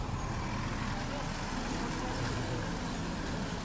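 Steady traffic noise from cars, buses and trucks idling and creeping in a jammed queue: a dense, even rumble and hiss.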